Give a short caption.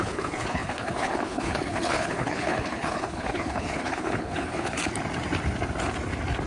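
Footsteps of someone walking on a concrete path, irregular light steps, over a low rumble of wind buffeting the microphone.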